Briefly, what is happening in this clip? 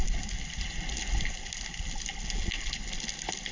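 Underwater sound picked up by a diving camera in its housing.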